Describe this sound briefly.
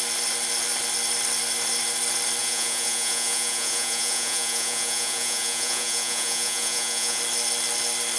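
Snap-on PS134 Pro A/C service station's recovery compressor running steadily with an even hum while it draws refrigerant out of the car's air-conditioning system.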